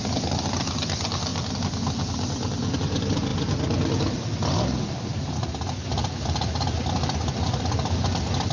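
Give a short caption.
Fox-body Ford Mustang drag car's engine running at idle, steady and loud.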